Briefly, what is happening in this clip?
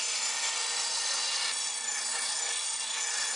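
Steel bar pressed against the stone wheel of a bench grinder, a loud steady grinding hiss over the motor's hum.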